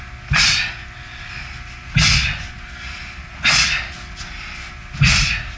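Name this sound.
breathing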